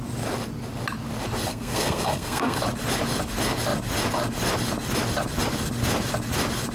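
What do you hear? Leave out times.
A hair-shear blade honed on a fine 2000 grit sharpening stone: repeated rubbing strokes of steel on the stone, the smoothing stage after a coarser stone was used to grind back a nick at the tip.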